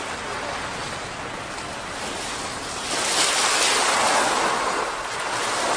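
Sea water washing in the shallows, a steady hiss of surf that swells louder about three seconds in and eases off near the end.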